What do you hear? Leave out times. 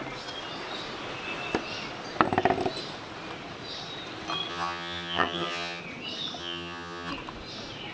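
Knife chopping chilies on a wooden cutting board: a few separate sharp knocks.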